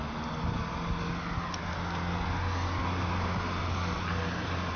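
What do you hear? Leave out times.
1983 Volkswagen Golf Mk1 engine running at low, steady revs as the car drives slowly up, its sound growing gradually louder as it approaches.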